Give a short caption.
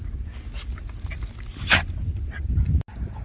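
A dog's sounds close by, over a low rumble and scattered clicks.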